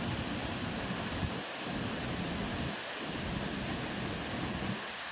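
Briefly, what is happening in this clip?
Steady rushing of fast-running monsoon water, floodwater and falls, a loud even hiss with an uneven low rumble underneath.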